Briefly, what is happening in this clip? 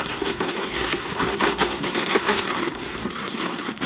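Clear plastic bag crinkling and crackling as hands pull it off a metal hot-swap drive bay, a dense, irregular run of crackles.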